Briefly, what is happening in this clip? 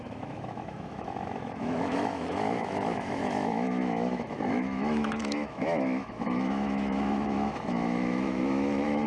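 Off-road motorcycle engine running under load, its note rising and falling with the throttle as it rides a rough dirt trail. A few short, sharp knocks cut in along the way.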